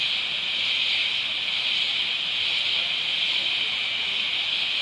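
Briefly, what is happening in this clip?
Rainforest insects droning in a loud, steady, high-pitched chorus that holds at an even level without a break.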